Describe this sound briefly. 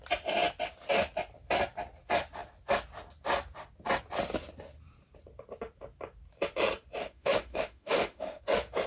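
Sharp knife sawing through corrugated cardboard.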